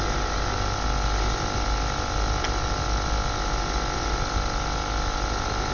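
A steady mechanical hum with a low rumble and a faint constant whine that neither rises nor falls.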